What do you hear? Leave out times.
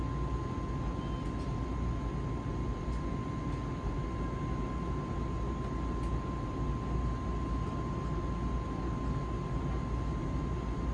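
Airbus A321neo cabin noise during climb-out, heard from a window seat over the wing: a steady low roar of engines and airflow with a thin, steady high whine.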